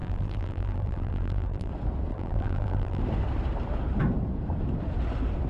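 Strong wind buffeting the microphone: a steady low rumble under a rushing noise that does not let up.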